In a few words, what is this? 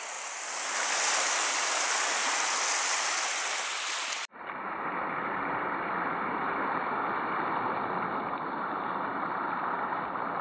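sea waves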